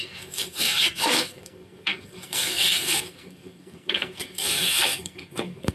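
Raw green banana being drawn across a handheld steel slicer blade into thin slices: several short scraping strokes with pauses between, and a sharp click near the end.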